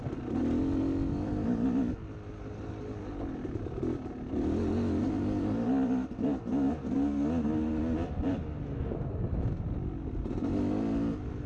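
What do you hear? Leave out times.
Dirt bike engine on the trail, revving up and falling off again and again as the throttle is worked, with occasional knocks and rattles from the bike over rough ground.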